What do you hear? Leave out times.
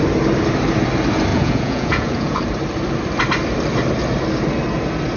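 Orange diesel shunting locomotive running as it hauls a track-measuring car up to and past.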